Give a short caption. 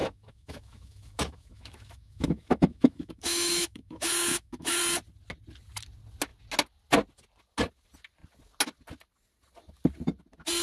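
Cordless drill-driver whirring in short bursts, mostly three at a time, as it backs screws out of a circulator pump's housing, with clicks and clinks of screws and parts being handled between the bursts.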